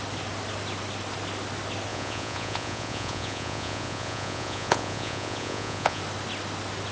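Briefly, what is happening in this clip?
A few faint, scattered clicks of a hook pick and tension wrench working the pin stack of a rim cylinder lock, over a low steady hum.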